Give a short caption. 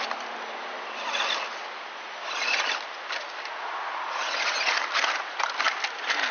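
Radio-controlled Axial SCX10 Deadbolt rock crawler whining and scrabbling up a rocky slope, its tires clawing and scraping over rock, roots and dry pine needles in repeated short spurts.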